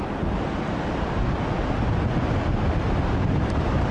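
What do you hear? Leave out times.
Steady rushing noise from wind buffeting the microphone, mixed with a fast mountain river in full flow.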